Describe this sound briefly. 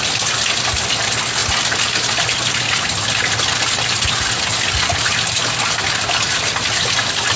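Steady rain falling.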